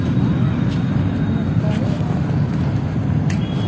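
Steady low rumble of outdoor background noise with a few faint clicks.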